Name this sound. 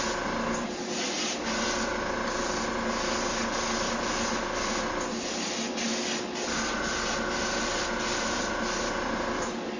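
airbrush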